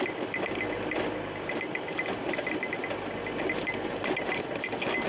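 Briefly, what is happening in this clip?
Running noise from inside a moving vehicle, with rattles and clinks over engine and road noise.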